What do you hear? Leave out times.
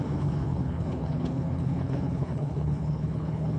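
Detroit Diesel Series 60 diesel engine of a 2002 MCI D4000 coach, heard from inside the cabin at the rear of the bus, running under load.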